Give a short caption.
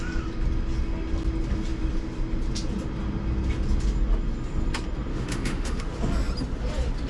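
Cab interior of an IMC Hess Lightram 19 DC trolleybus under way: a steady low rumble of the running vehicle, with frequent small rattles and knocks.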